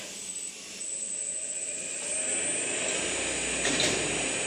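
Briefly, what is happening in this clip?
Steel fabrication workshop machinery: a steady mechanical rumble that dips briefly.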